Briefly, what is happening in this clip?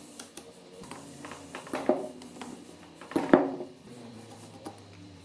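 Metal engine parts and hand tools being handled on a dismantled Honda CRM250 two-stroke crankcase: scraping and rubbing, with several sharp metallic clinks that ring briefly.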